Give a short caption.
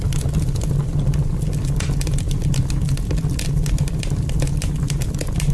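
Open fire crackling, with many sharp, irregular pops and snaps over a steady low rumble.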